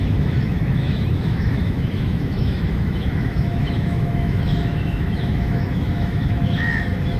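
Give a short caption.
Outdoor ambience: faint, scattered bird chirps and short calls over a steady low background noise.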